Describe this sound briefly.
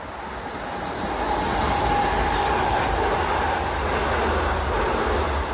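A double-deck Long Island Rail Road passenger train running past along the station platform.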